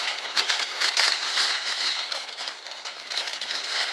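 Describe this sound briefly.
Thick plastic bag crinkling and crackling as it is handled and pulled open around the parts inside, with a few brief pauses.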